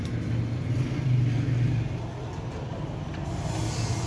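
Steady low motor hum with a few faint light taps.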